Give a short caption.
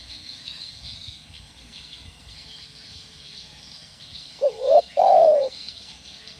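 Spotted dove cooing.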